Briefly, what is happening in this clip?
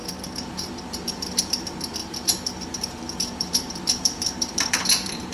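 Ratchet wrench with a spark plug socket clicking in quick runs as the spark plugs are loosened.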